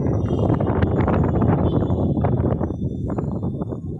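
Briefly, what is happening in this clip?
Wind buffeting the microphone in uneven gusts, a rough rumbling that dips and swells several times.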